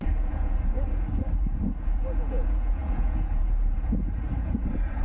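Wind rumbling over a bike-mounted camera's microphone while riding a road bike, with tyre and road noise underneath. The sound cuts out for an instant about a third of half a second in.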